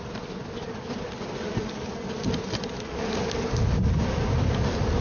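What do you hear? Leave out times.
Honeybees buzzing around an opened colony's comb, a steady hum of many bees.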